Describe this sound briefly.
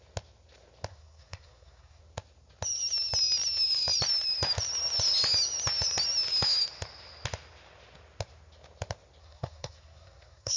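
Brothers 'Bling-Bling' 36-shot, 500 g fireworks cake firing its full display.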